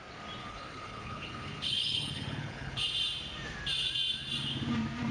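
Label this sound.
vehicle engine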